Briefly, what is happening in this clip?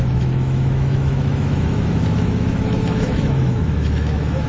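Alexander Dennis Enviro400 MMC double-decker bus heard from inside the passenger saloon, its diesel engine and drivetrain running steadily under way.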